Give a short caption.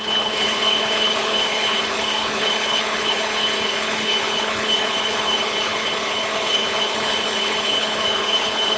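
Table-mounted router running steadily with a high whine while an ebony fretboard blank is flush-trimmed to a template on it.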